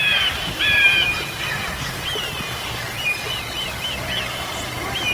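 A bird of prey calling: a series of high, shrill calls, two longer ones early, then falling calls and quick repeated short chirps, over a steady low rumble.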